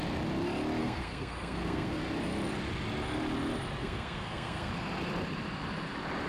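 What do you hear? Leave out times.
Wind rushing over the microphone of a moving e-bike, with street traffic passing.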